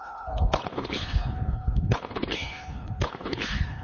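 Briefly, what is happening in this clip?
Rapid pistol fire on a range of steel targets: a quick string of sharp reports, each hit leaving the plates clanging and ringing at different pitches.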